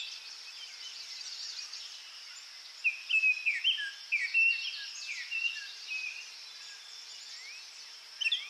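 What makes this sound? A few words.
songbird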